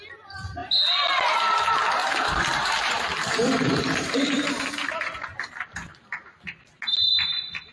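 A referee's whistle blows about half a second in as a volleyball rally ends, and players and spectators cheer and shout for several seconds after it. Near the end a second whistle sounds for the next serve.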